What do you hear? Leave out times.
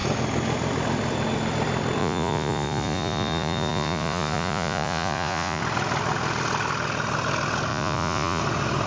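Network Rail test train coaches passing, their wheels clattering over the rails with some squealing.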